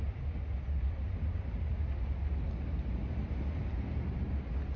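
Fast-flowing muddy floodwater rushing down a street: a loud, steady rushing noise with a heavy low rumble.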